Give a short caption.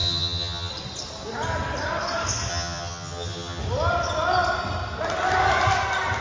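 Basketball bouncing on a hardwood gym floor during live play, repeated dribbles echoing in a large hall, with players calling out to one another.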